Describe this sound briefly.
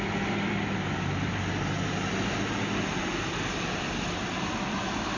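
Transit buses running in a depot.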